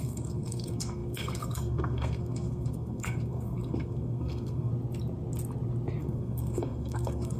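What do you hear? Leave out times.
Close-up mouth sounds of a person chewing and biting on adobo-braised chicken feet, with irregular wet clicks and smacks. A steady low hum runs underneath.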